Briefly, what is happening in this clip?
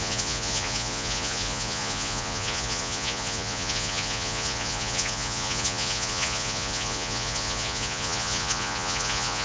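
Heavy rain pouring down onto a flagstone path and garden plants: a steady, dense hiss of drops splashing on stone and running water.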